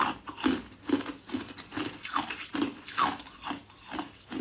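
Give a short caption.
A woman biting and chewing chunks of clear hard ice.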